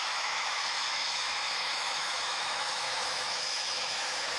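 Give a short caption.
Eurofighter Typhoon's twin EJ200 turbofan engines running at taxi power on the ground: a loud, steady high whine over a rushing hiss.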